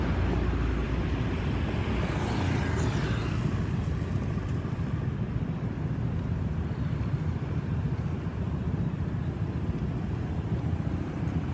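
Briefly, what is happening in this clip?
Road traffic.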